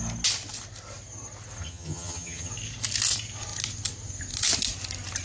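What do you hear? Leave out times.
Dry sticks and twigs snapping and clattering as they are broken and laid for a fire, with scattered sharp cracks.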